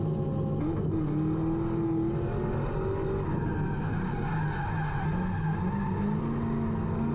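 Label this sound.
car engine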